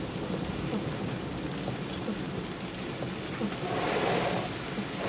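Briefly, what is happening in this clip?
Steady road and rain noise inside a moving car: tyres hissing on wet asphalt under the engine, with raindrops ticking on the bodywork and windscreen.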